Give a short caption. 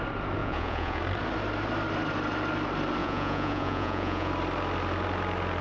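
Diesel farm tractor engine running steadily while towing a circus wagon, its low drone shifting a little in pitch from time to time, with a thin whine over it that drifts slowly up and down.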